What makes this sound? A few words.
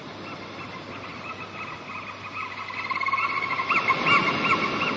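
animal call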